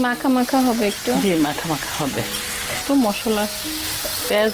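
Tuna kofta balls sizzling in a frying pan of spiced onion masala, stirred with a wooden spatula in quick repeated strokes that scrape against the pan.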